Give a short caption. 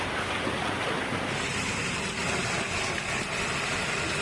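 Heavy hail and rain pelting down in a dense, steady rush of noise.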